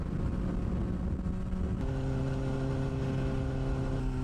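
Kawasaki Ninja ZX-6R inline-four engine running under way at road speed, with wind rush on the onboard microphone. About two seconds in, the engine note steps down suddenly to a lower, steady pitch.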